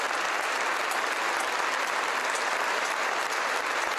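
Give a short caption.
Large audience applauding steadily and at length, a dense even clapping that holds its level throughout.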